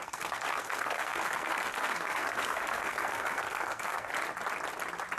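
Audience applauding, many hands clapping at once; it starts suddenly and eases off a little near the end.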